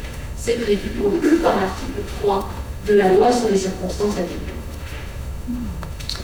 Quartier des Bruyères, Ottignies-Louvain-la-Neuve, Belgique - A course of legal matters
In the Montesquieu auditoire, a course of legal matters. Near everybody is sleeping ^^